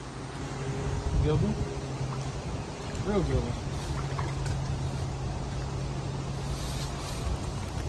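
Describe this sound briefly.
A flying insect buzzing in a steady low drone near the microphone, in two long spells.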